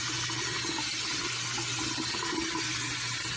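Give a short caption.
Pull-out sink sprayer running, a steady hiss of water spraying onto a small animal lying in a sink.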